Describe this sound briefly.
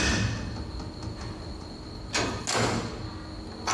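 Homemade steel gate latch with a rebar handle worked by hand, the bar lifted out of its catch and dropped back: about ten sharp metal clanks, mostly in pairs, each with a short ring.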